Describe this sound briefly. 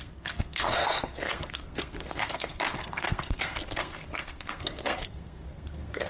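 Close-miked eating of octopus in red sauce: wet, sticky chewing and biting with crackly clicks.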